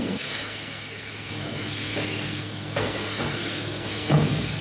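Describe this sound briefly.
Pneumatic tool on an air hose working the aluminium skin of an aircraft fuselage floor.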